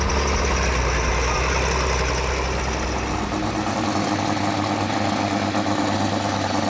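Super stock pulling tractor's diesel engine idling steadily, with no revving. Its deepest rumble drops away about three and a half seconds in while a higher, even engine hum carries on.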